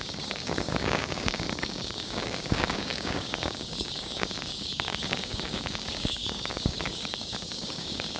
waves and boat - hydrophone recording
NY, USA, 9 January 2012